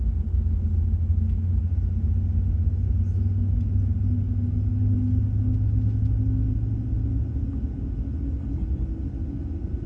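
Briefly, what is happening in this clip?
Low rumble and hum inside the cabin of a Southwest Boeing 737-700 being pushed back.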